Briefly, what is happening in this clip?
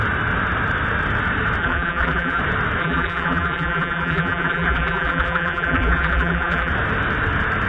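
Steady, loud machinery rumble at an effluent treatment plant.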